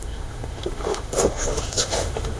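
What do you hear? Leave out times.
Close-miked mukbang eating: biting and chewing fried fish, rice and raw leafy greens eaten by hand, with many short wet mouth clicks and smacks and a few louder crunches, over a steady low hum.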